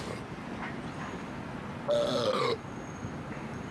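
A man burps once, loudly, for about half a second roughly two seconds in, after gulping malt liquor from a 40-ounce bottle.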